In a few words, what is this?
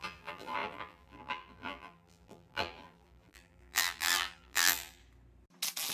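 power tool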